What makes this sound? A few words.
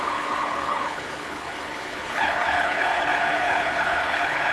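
chess board motor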